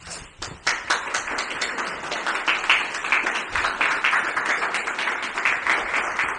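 Audience applauding: a few scattered claps build within about a second and a half into steady, full applause.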